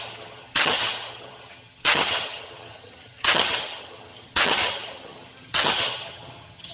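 Pistol shots fired one at a time at paper targets during a practical-shooting stage: five sharp cracks about once every 1.2 seconds, each with a short echo, then two much fainter pops near the end.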